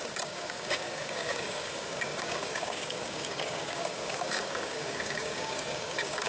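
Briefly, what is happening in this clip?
Workbench handling sounds as pine tongue-and-groove back boards are fitted and screws are laid out: many small clicks, scrapes and rustles.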